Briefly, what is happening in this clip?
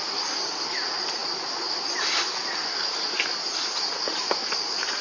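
Steady high-pitched drone of insects.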